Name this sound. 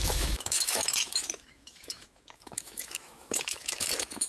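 carabiners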